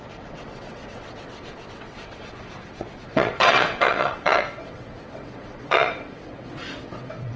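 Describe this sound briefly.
Cloth rubbed by hand over the Harley-Davidson Aermacchi Sprint 350's aluminium engine side cover while polishing it, heard as bursts of scrubbing with a few sharp knocks.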